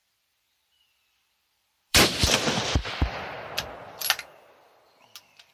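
A single shot from a 22-250 Remington rifle about one and a half seconds in, its loud report rolling away with echoes over a couple of seconds. A few sharp metallic clicks follow near the end as the bolt is worked.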